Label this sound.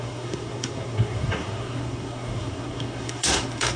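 desoldering pump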